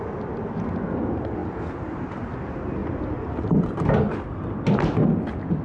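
Pickup truck tailgate being unlatched and let down, heard as a few metallic clunks about four and five seconds in.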